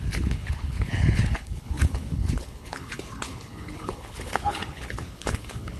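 Footsteps hopping on a concrete pavement: irregular light knocks and scuffs, over a low rumble of the phone being carried.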